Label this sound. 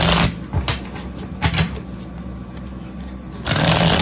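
playing cards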